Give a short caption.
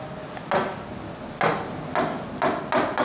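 Stylus tip tapping against the glass of an interactive touchscreen whiteboard during handwriting.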